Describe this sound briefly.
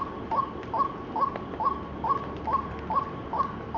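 White-breasted waterhen calling.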